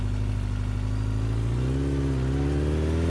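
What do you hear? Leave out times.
Motorcycle engine starting and pulling away, its pitch climbing through the gears with short drops at each gear change.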